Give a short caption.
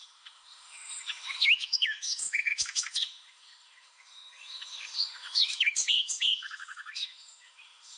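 Nightingale singing.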